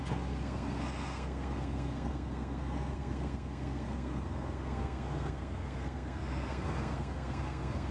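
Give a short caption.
Caterpillar 345D L excavator's diesel engine running steadily, heard from inside its cab.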